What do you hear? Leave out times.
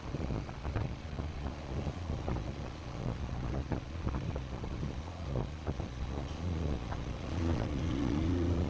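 Motorcycle engine running steadily while riding, with wind and road noise on the microphone.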